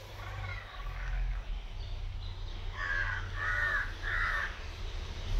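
A bird calls three times in quick succession about two and a half seconds in, with fainter calls near the start, over a low steady rumble.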